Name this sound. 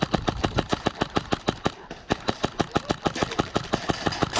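airsoft gun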